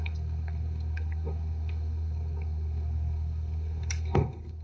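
Steady low hum with faint scattered clicks, and a cup set down with a single sharp knock about four seconds in.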